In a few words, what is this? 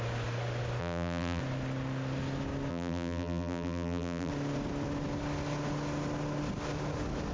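boat motor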